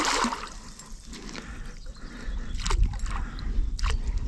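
Hooked tench splashing and thrashing at the surface, one loud splash at the start, then two brief sharp sounds about three and four seconds in.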